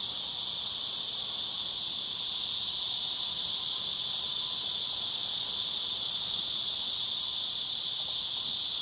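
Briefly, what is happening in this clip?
Insects calling outdoors.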